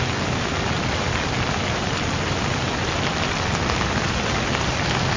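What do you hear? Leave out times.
Light rain falling steadily, a constant hiss of rain flecked with many small drop ticks.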